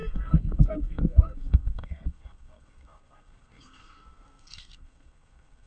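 Water slapping against a waterproof camera housing bobbing half-submerged at the surface, heard as muffled low thumps, louder in the first two seconds and quieter after. A short splashy hiss comes about four to five seconds in.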